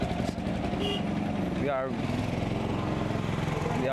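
A motor vehicle engine idling steadily, a low even hum that runs on unchanged.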